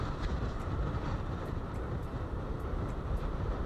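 Steady wind rush and rumble on the camera microphone while riding a moving scooter, with its running noise underneath.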